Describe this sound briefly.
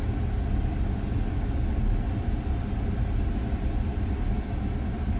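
Steady engine and road noise heard from inside a moving vehicle's cabin.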